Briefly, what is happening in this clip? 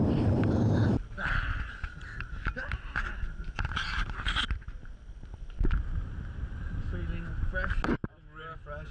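Loud, steady thunder-and-rain rumble.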